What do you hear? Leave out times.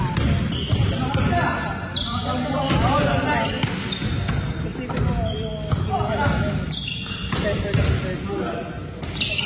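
Pickup basketball on a gym's hardwood court: a basketball bouncing, with repeated sharp thuds, short high sneaker squeaks several times, and players calling out, all echoing in the large hall.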